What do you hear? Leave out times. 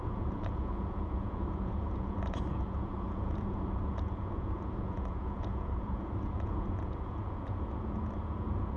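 Steady road and tyre noise of a car cruising at highway speed, heard from inside the cabin. A low hum comes and goes, and faint ticks are scattered throughout.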